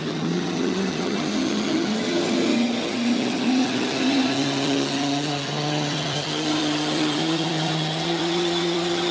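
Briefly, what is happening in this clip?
BMW G80 M3 twin-turbo straight-six on a chassis dyno in a baseline power run.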